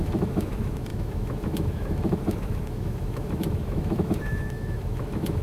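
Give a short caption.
Steering rack knocking inside a car's cabin while driving.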